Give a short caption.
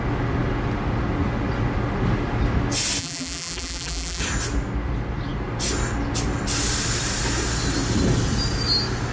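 R62A subway train standing at the platform with its equipment humming steadily.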